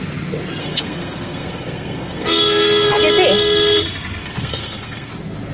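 A car horn sounding one steady two-tone blast of about a second and a half, midway through, over the steady road and engine noise heard from inside a moving car.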